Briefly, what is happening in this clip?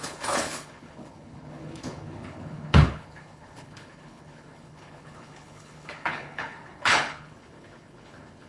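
Kitchen clatter: a drawer being worked and metal utensils, pots and pans handled and set down in about five short bursts.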